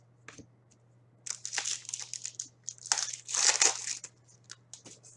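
Foil wrapper of a hockey card pack crinkling and tearing as the pack is opened, in two spells, the second louder, with light clicks of cards being handled.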